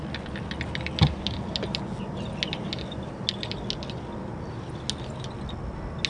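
Fishing reel being worked on a bass boat's front deck: a run of light, irregular clicks and ticks, with one louder knock about a second in, over steady low background noise.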